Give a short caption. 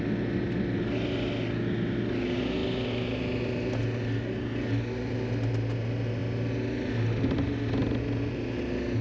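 Neuson 6003 excavator's diesel engine running steadily, with higher-pitched noise coming and going over the engine note.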